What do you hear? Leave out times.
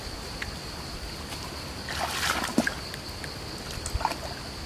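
Shallow stream water splashing and sloshing now and then as hands and legs move in it while a fish trap is set among sticks. A steady high-pitched whine runs underneath.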